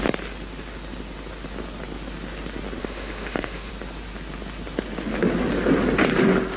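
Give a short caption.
A few sharp knocks over a steady hiss.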